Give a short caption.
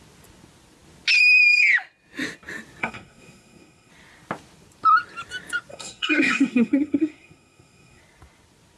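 A young girl's excited, wordless vocal sounds.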